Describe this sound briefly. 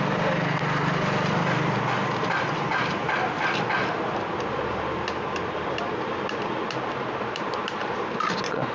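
Small plastic clicks and taps as a modular switch is pressed and screwed into a switchboard plate with a screwdriver, over steady background noise.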